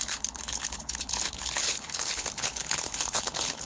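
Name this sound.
wrapper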